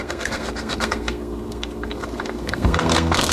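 Plastic bag of shredded cheese crinkling and being shaken out into a glass measuring jug: a string of light rustles and ticks, busier and louder near the end with a dull thump about two and a half seconds in.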